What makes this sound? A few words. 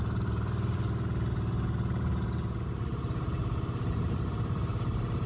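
engine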